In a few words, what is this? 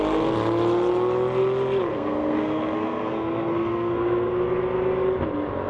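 car engine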